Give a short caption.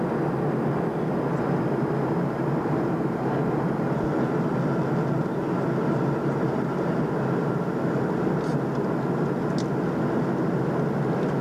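Airliner cabin noise in flight: the steady, even drone of the engines and rushing air, heard from inside the cabin.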